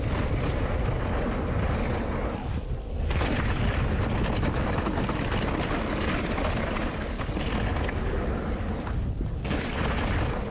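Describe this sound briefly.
Heavy wind buffeting on the camera microphone during a fast mountain-bike descent, mixed with tyre noise on wet gravel and dirt. The noise drops briefly a few times.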